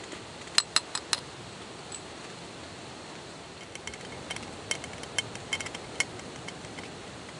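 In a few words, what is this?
clicks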